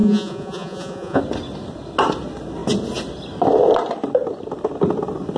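Plastic toiletry bottles and small containers being handled and set down, giving a few separate light knocks and clatters, with a sharp click about four seconds in the loudest.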